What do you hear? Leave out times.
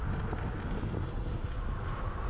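Wind buffeting the microphone over tyre rumble from an Apollo Phantom V2 electric scooter riding along a paved path.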